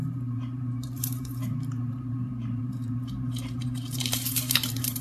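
Handling of a haul of craft-store jewellery supplies: faint crinkling of packaging and light clicking of metal charms and chain, busier from about four seconds in, over a steady low hum.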